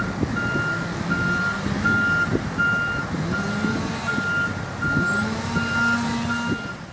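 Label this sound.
backup alarm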